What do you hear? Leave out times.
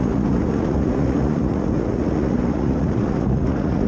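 Wind buffeting the microphone of a moving motor scooter, a rough low rush.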